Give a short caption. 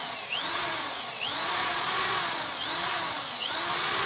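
Electric drill with a keyed chuck drilling out a broken exhaust stud in a motorcycle cylinder head, run in three goes.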